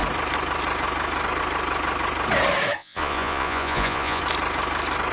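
A steady engine running sound with a low, even rhythm, cutting out briefly about three seconds in.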